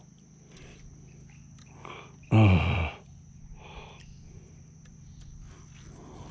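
A short, loud, low grunt falling in pitch, lasting about half a second, about two and a half seconds in, from a person close to the microphone, over a steady low hum.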